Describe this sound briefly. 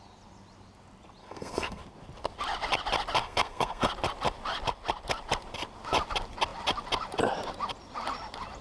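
A hooked bass being fought on a rod and reel.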